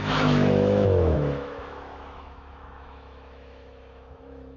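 Range Rover Velar SVAutobiography's supercharged V8 exhaust as the car drives past: loud as it passes, the engine note dropping in pitch a little over a second in, then fading steadily as the car pulls away down the road.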